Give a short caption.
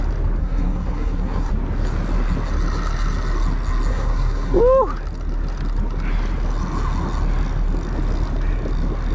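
Steady low rumble of the boat's engine mixed with wind on the microphone.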